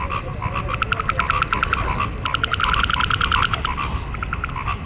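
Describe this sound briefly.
Frogs calling faintly.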